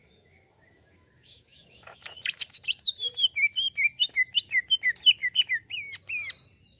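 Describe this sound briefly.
Greater green leafbird singing: faint chirps.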